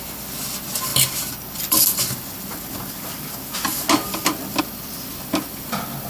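Metal fork clinking and scraping against a stainless-steel sink basin as it prods a centipede: a series of irregular clinks, the loudest about two and four seconds in.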